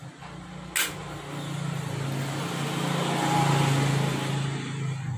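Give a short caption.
Two sharp clicks from the glass-and-metal phone case being handled.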